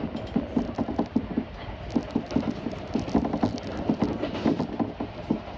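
Kintetsu Nara Line electric train running at speed, heard from inside the car: a steady running hum with rapid, irregular clicks and knocks throughout.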